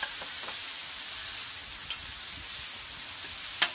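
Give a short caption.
Chicken pieces and diced zucchini and squash sizzling steadily on a hot Blackstone steel flat-top griddle. There are a few sharp clicks.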